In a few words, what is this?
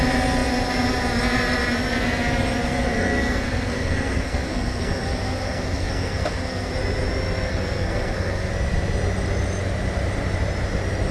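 drone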